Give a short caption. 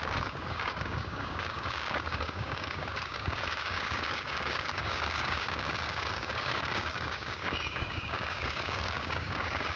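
Steady rushing wind noise on the microphone of a camera riding on a moving motorcycle, over the low rumble of the bike and the road.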